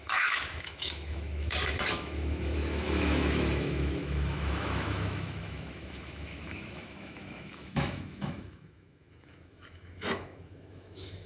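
Metal spatula scraping and knocking against an aluminium wok as a crab dish is stirred and scooped, with a few sharp clinks. A motor vehicle passes, its engine hum swelling to loudest about three and a half seconds in and fading.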